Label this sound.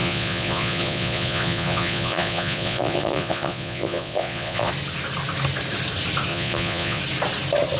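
kitchen noise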